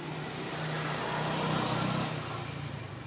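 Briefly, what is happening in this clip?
A motor vehicle passing.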